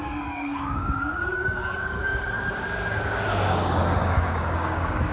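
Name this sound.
police siren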